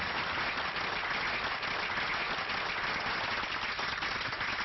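Audience applauding: a dense, steady run of many hands clapping.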